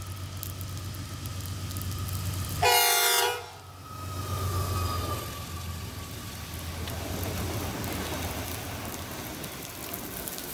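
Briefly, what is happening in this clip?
Freight train horn.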